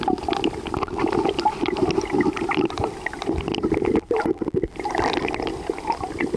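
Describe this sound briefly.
Muffled, uneven gurgling and sloshing of river water heard with the microphone underwater.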